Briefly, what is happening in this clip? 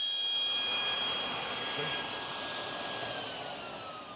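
Powermatic table saw running while a hardwood workpiece is lowered onto the blade and pushed through on a crosscut sled, cutting a stopped dado.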